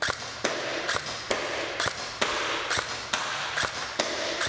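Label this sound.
airsoft gun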